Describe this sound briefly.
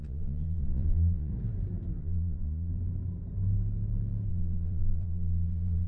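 A 1988 Jeep Comanche's 4.0 L inline-six engine running on a test drive, heard from inside the cab, its note rising and falling with speed. The engine is now fed by a newly fitted Bosch 69302 fuel pump.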